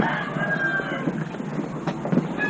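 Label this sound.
chicken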